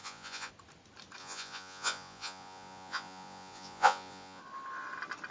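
Light metallic clicks and taps of the candle burner being set into a tin pop-pop boat, with one sharper click about four seconds in. Near the end the boat's flash-steam boiler starts up with a fast, steady buzzing putter as the water in it is heated to steam.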